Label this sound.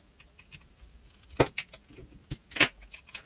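handling noise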